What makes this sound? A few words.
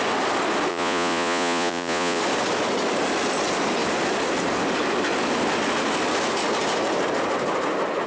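freight train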